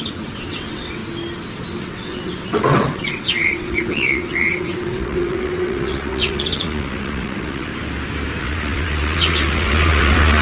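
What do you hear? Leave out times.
Small songbirds chirping in short, scattered calls.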